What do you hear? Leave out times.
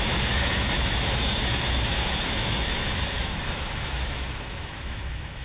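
A 150 cc single-cylinder scooter engine running under way.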